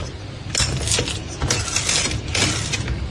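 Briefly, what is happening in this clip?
Steel spoon clinking and scraping against a stainless steel plate of sesame-jaggery ladoo mixture.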